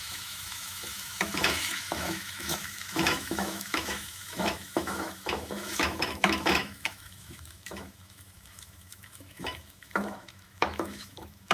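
A wooden spatula stirs and scrapes cashew paste into fried onions in a non-stick kadai, over a light sizzle. The strokes come quickly for several seconds, then thin out to a few near the end.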